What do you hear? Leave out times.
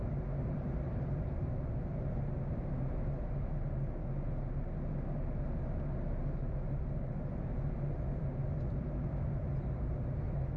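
Steady in-flight cabin noise of a Boeing 737-800 at high speed, heard from a forward window seat: the rush of air over the fuselage and the running of its CFM56-7B turbofan engines, with a steady low hum underneath.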